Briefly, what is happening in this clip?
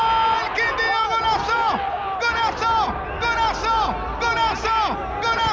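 Spanish-language football commentator shouting excitedly over a goal.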